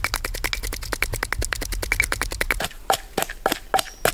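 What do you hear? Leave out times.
Wooden pestle pounding chilies, garlic and salt in a wooden mortar.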